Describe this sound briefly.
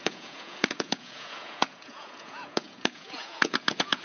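Blank gunfire at a battle reenactment: ragged, scattered rifle shots throughout.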